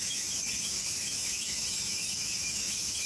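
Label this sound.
wind bell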